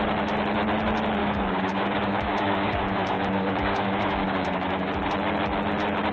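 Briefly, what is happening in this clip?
Homemade drone's electric motors and propellers whining loudly and steadily, heard close up from the camera mounted on the drone.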